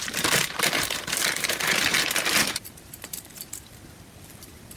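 Thin plastic bag crinkling and being torn open to get at a camera interface cable, with one sharp snap about a second in. The crinkling stops a little before halfway.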